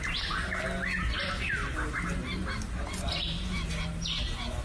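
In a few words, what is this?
animal calls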